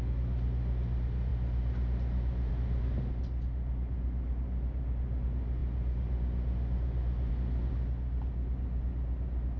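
Heavy diesel engine idling steadily, a low even drone with no change in speed. It cuts off abruptly near the end.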